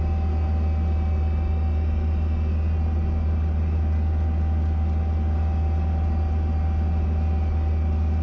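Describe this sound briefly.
Engine of a sidewalk snow-clearing machine running steadily under load, heard from inside its cab.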